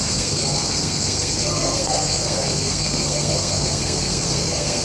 Rosières, Frankrijk - cricets ardeche
a lazy summer day